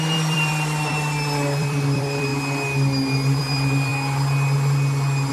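Electric random orbital sander running steadily, sanding a black walnut leg frame: a constant motor hum with a high whine above it, turning rougher near the end.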